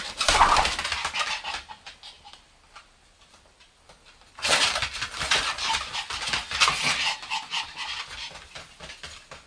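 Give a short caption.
Two Pomeranians play-fighting.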